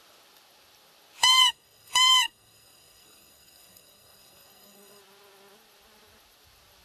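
Roe deer call blown twice, two short loud squeaky notes that rise and fall in pitch, about two-thirds of a second apart, imitating a roe deer to lure a buck. Under it a faint steady buzz of insects.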